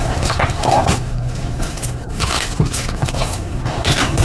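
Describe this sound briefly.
Wax paper wrapper of a trading card pack crinkling and tearing as it is opened, with irregular rustles and clicks as the cards are handled.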